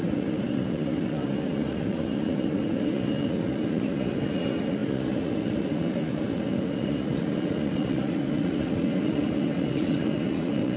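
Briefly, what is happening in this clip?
Airliner's jet engines heard from inside the cabin during the climb after takeoff: a steady drone with a few held low tones and a faint high whine above them.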